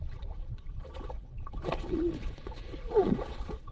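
Water splashing in the shallows as a hooked fish thrashes near the shore, with a sharp splash about two seconds in. A man's voice gives two short cries over the splashing.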